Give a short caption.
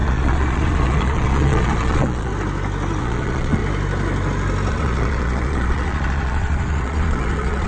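Heavy diesel engine of earthmoving machinery running steadily, its note shifting a few times, with a few sharp knocks.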